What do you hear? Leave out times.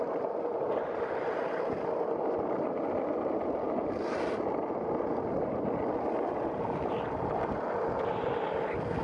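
Skateboard wheels rolling over asphalt at speed, a steady grinding rumble, with a few brief hissing scrapes.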